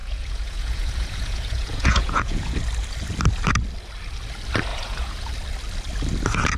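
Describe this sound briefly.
Footsteps on a rocky mountain trail.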